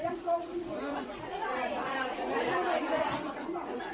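Several people chatting at once, their voices overlapping.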